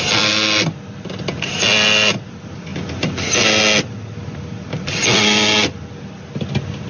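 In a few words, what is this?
cordless drill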